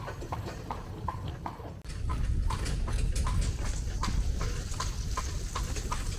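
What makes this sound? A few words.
horse hooves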